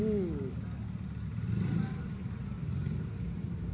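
Steady low rumble of road traffic, with a man's short hummed "mm" near the start.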